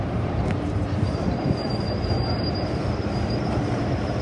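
Inside an MTR M-Train electric multiple unit under way: a steady rumble of the wheels and running gear, with a thin high whine that sets in about a second in.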